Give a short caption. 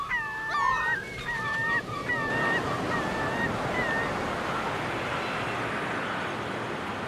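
Gulls calling, several birds at once: rapid series of short cries and some longer calls that bend upward in pitch, over a steady wash of surf.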